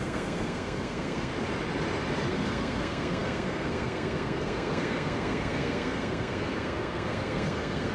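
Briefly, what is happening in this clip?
Victorian Railways Y-class steam locomotive Y112 working hard with a passenger train.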